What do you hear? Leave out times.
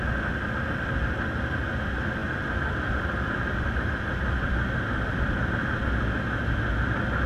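Steady muffled rumble and hiss heard underwater through a drop camera's waterproof housing, with a constant hazy band in the upper middle.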